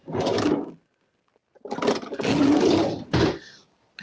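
Kitchen handling noises: two stretches of rustling and scraping about a second apart, with one sharp knock about three seconds in.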